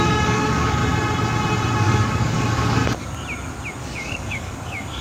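A steady droning hum with many overtones, cut off abruptly about three seconds in. After that, quieter outdoor background with a bird giving a quick series of short chirps, about three a second.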